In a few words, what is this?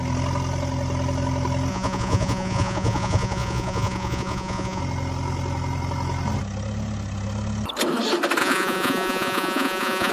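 engine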